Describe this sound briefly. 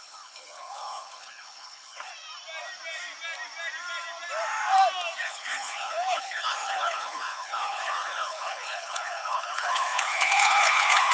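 Spectators and players calling out indistinctly during a rugby match, with two short blasts of a referee's whistle.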